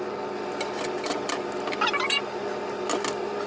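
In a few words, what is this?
comb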